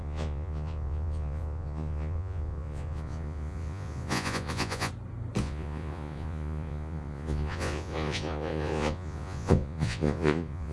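Cardboard skincare gift box being handled and opened. A quick run of sharp clicks comes about four and a half seconds in, then scraping and a few knocks as the lid comes off, over a steady low hum.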